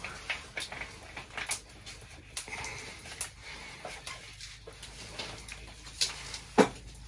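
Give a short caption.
Scattered clicks and knocks of objects being handled.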